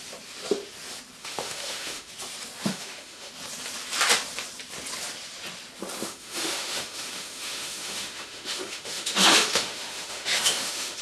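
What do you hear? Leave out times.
Packaging being handled and pulled off a model jet wing as it is unpacked: irregular rustling, crinkling and tearing, with several louder rustles spread through.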